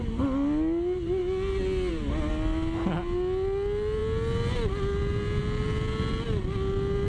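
2007 Yamaha R6 inline-four sport bike engine with a GYTR exhaust, accelerating hard under throttle: its pitch climbs, drops briefly about two seconds in, then rises steadily again. Wind rush runs underneath.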